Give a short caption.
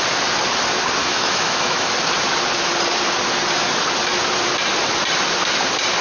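Mechanical level-crossing barriers being raised by their wire-drawn drive: faint, sharp clicks from the barrier mechanism.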